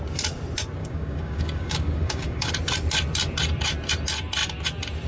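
A run of small, sharp clicks and taps, a few a second and thickest in the middle, as a screwdriver works at a small magnet seated in a hole in a solid-body electric guitar's top. A steady low hum runs underneath.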